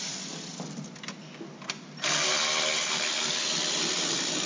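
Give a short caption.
A cordless power tool with a 10 mm socket on an extension spins out bolts on the supercharger snout.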